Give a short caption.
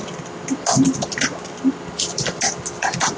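Typing on a computer keyboard: an irregular run of about a dozen separate key clicks.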